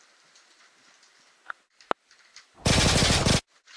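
A short burst of rapid automatic gunfire, under a second long, that starts abruptly about three seconds in and cuts off sharply. A single sharp click comes just before it.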